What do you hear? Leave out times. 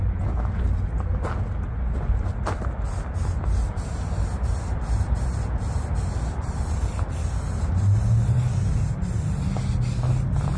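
Rust-Oleum aerosol spray-paint can spraying in a long hiss with many brief breaks as it is worked over the hood.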